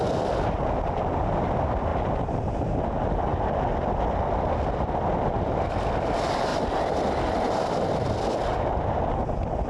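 Wind rushing over an action camera's microphone during fast speed-wing flight: a loud, steady rumble with a brighter hiss swelling at the start and again from about five and a half to eight and a half seconds in.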